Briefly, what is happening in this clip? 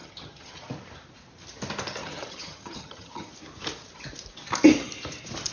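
Light scuffs and taps on a floor.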